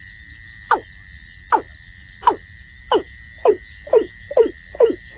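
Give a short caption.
Water cock calling.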